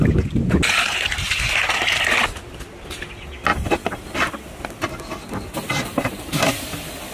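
Reddish spice liquid pouring from a steel bowl into a large cooking pot of pork pieces, a splashing pour for about two seconds. After that come scattered knocks and clicks, with one sharp knock near the end.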